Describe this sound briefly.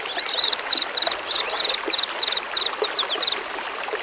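Nature ambience of running water with birds singing.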